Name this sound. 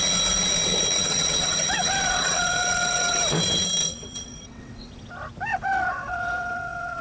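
alarm clock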